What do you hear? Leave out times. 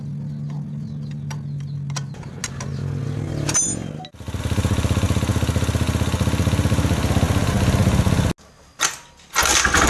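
Engine of a fuel-injected Honda automatic scooter running and being revved, loud for most of the time, in a clip that demonstrates 'gredek', a judder on pulling away. It is interrupted by abrupt cuts.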